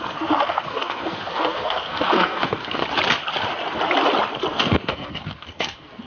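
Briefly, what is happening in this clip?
People wading through thigh-deep water, legs sloshing with repeated irregular splashes.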